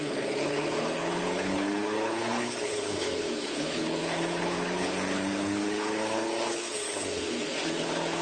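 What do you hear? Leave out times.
Dodge Neon SRT-4's turbocharged 2.4-litre four-cylinder engine at full throttle on a chassis dyno.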